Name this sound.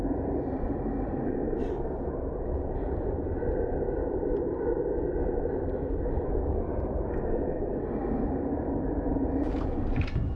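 film soundtrack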